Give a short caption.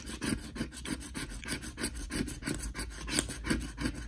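Teal plastic scratcher tag scraped back and forth over a scratch-off lottery ticket in rapid short strokes, rubbing off the scratch-off coating. The coating is hard to scratch.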